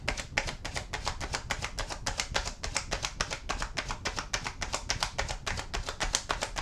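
A tarot deck shuffled by hand, cards slapping and riffling against each other in a rapid, even run of crisp clicks, several a second.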